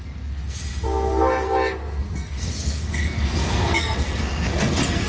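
Amtrak diesel locomotive sounding a short multi-tone horn blast about a second in over its engine rumble, then the train passing close by, louder, with rushing noise and rapid clicking of wheels on the rails.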